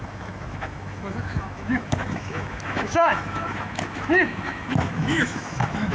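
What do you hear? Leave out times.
Players' voices calling out across a football pitch during play, heard at a distance, with a few sharp knocks.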